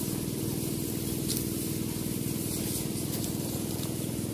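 A steady low mechanical hum with a fast, even pulse, like a motor running at constant speed, with a few faint ticks over it.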